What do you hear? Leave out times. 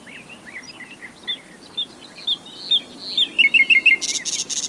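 A large reed warbler singing: loud phrases of rapidly repeated, harsh chattering notes and rattles, with short pauses between them.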